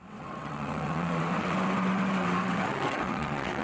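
Caterpillar 938G wheel loader's diesel engine running with a steady low drone, fading in at the very start.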